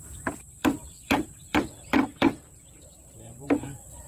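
A hammer driving nails through a wooden strip into the edge of a board: six sharp blows in quick succession, about one every half second, then a single blow near the end.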